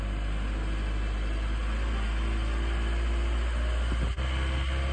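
Steady road and engine noise heard inside a moving car's cabin: a strong low rumble under an even hiss, with a brief break just past four seconds in.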